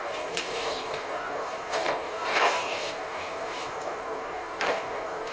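Steady hiss with a constant hum, as of the inspection camera's recording noise, broken by a few short sharp clicks.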